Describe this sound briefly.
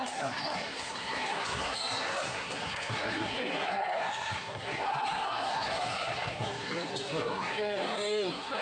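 Basketball game sounds in a gym: a basketball bouncing on the hardwood court amid steady crowd chatter from the bleachers, all echoing in the hall.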